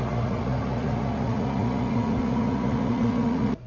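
Steady hum of a ventilation fan motor in a small tiled bathroom, cutting off suddenly near the end.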